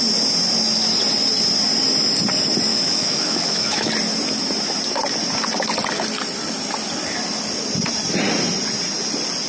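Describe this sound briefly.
Steady high-pitched insect chirring, with scattered light taps and knocks.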